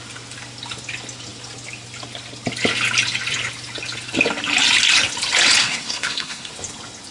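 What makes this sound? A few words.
pouring liquid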